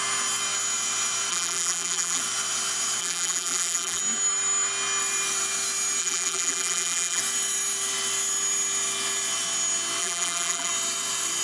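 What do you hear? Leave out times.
Fein Multimaster oscillating multi-tool with a round grout-removal blade running against tile grout, a steady high whine.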